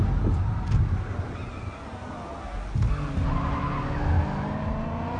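Car engine revving and tyres squealing as a car drifts; from about halfway a long rising tyre squeal runs over a steady engine drone.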